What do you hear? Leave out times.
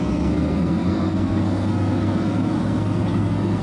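JCB backhoe loader's diesel engine running steadily while the machine digs and loads soil.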